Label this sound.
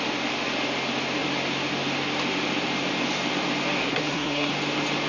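aircraft cabin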